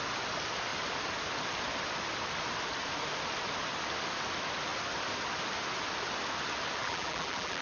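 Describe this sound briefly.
Shallow creek water running over rocks and stones: a steady, even rush.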